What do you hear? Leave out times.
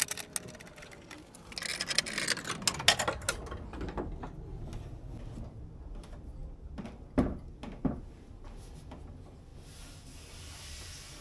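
Clicks and rattles of 4-way pressure clamps on galvanized strut-channel rails being adjusted against a dry-fit oak panel.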